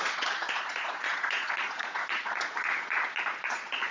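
Small audience applauding after a poetry reading, with many individual hand claps heard distinctly.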